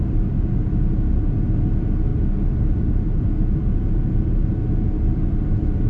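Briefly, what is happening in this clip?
Cabin noise of a Boeing 777-300ER climbing out after takeoff, heard from a window seat: the steady rush and rumble of its GE90 engines and the airflow.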